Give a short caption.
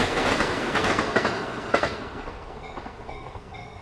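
A Japanese level-crossing warning bell rings in a steady repeating ding while a JR Chuo Line electric train approaches and passes.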